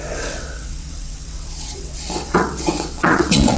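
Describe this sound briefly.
Soft taps and scrapes of gloved fingers pressing crumbly bath bomb mixture into a metal mould tray.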